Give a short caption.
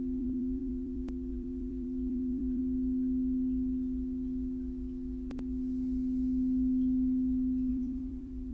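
Crystal singing bowls ringing in two sustained, overlapping low tones, with fainter higher notes coming and going.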